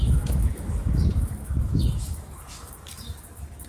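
Outdoor ambience with short bird chirps. During the first two seconds there is a low buffeting rumble on the phone's microphone, which then eases off.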